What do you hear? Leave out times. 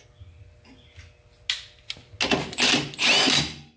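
Cordless drill with a socket spinning nuts down onto the studs of a brake drum, in three short runs, after a few light metal clicks as the nuts are threaded on by hand.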